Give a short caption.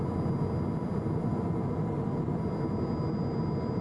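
Twin turbofan engines of a Cessna Citation Mustang heard from inside the cabin.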